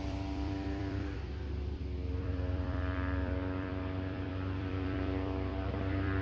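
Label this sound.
motor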